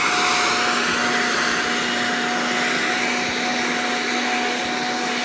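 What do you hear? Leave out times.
Corded electric leaf blower switched on.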